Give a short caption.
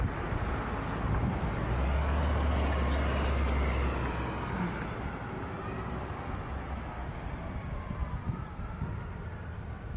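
City street traffic: vehicle engines running and passing.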